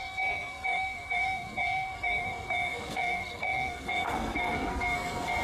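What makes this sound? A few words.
crossing bell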